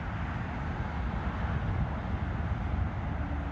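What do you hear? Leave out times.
Steady road and vehicle noise: an even low rumble with a hiss over it, unchanging throughout.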